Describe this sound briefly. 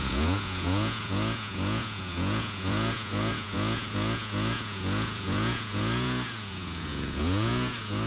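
Robin 25cc two-stroke brush cutter engine idling.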